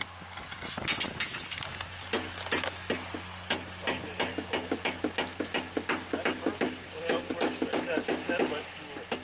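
A long series of sharp metallic clicks, about three a second, from hand work on a hinged mast's strut fitting. The clicks start about half a second in and stop shortly before the end.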